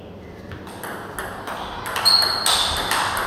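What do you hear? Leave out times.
Celluloid-type table tennis ball clicking rapidly back and forth between bats and table in fast rallies, each hit a sharp tick with a short high ring.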